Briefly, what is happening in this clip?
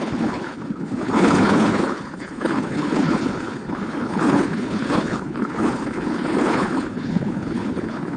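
Skis running down a groomed piste: a continuous scraping hiss of the edges on packed snow that swells with each turn, mixed with wind rushing over the microphone.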